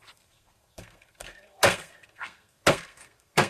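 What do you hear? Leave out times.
Cleaver chopping a whole chicken into pieces on a thick wooden chopping block: about eight sharp chops at irregular spacing, each a hard knock of the blade into the wood.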